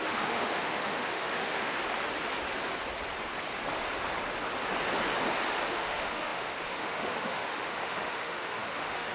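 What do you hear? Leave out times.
Small, gentle sea waves breaking and washing up a sandy beach.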